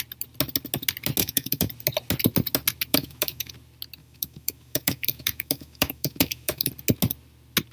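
Computer keyboard keys being typed in quick runs of clicks as a short sentence is entered, with a pause of about a second near the middle.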